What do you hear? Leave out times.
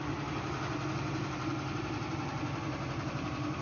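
Road roller's diesel engine running steadily as it works on freshly laid asphalt, an even engine drone.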